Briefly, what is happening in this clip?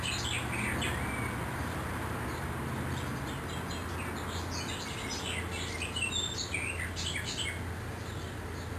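Small birds chirping in quick runs of short high notes, in two spells, over a steady low hum.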